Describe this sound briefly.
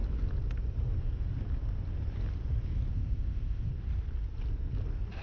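Wind buffeting a handlebar-mounted camera's microphone as a bicycle rolls quickly down a rutted dirt track, a steady low rumble with the tyres' noise on the dirt and many small clicks and rattles throughout.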